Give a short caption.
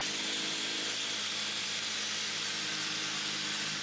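Jigsaw cutting a metal rail.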